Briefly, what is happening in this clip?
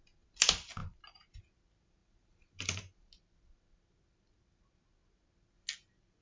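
Scattered sharp clicks and taps of small plastic parts as a plastic opening pick is worked around a Redmi Note 10 5G phone being taken apart.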